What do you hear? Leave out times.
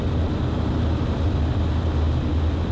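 Cessna 140A light plane's piston engine and propeller running at a steady setting: a loud, even, low drone with no change in pitch.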